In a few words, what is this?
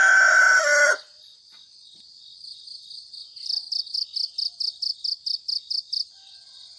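rooster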